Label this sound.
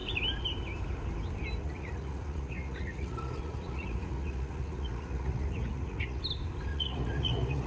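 birds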